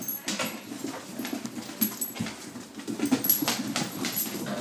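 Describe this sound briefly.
Airedale terriers, an adult and puppies, making dog sounds amid a run of irregular clicks and scuffles as they move about.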